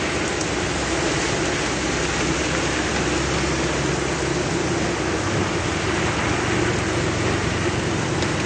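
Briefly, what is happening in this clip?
Steady hiss of rain falling.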